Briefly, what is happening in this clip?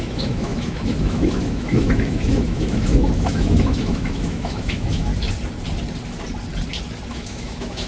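Thunder.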